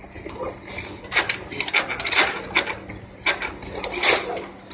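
A metal hand tool worked against a wire fence panel: irregular metallic clinks, scrapes and rattles of the wire, with the sharpest strikes about two and a half and four seconds in.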